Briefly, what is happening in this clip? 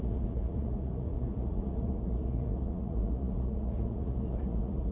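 A car cruising at highway speed, a steady low rumble of tyre, road and engine noise heard inside the cabin.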